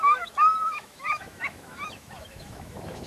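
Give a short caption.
A pack of harrier hounds giving tongue.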